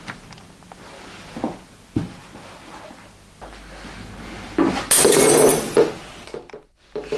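A drinking glass smashing, a sharp crash about halfway through with shards ringing on for a second. Before it come a few knocks from a cushioned wooden stool being kicked over and set back upright.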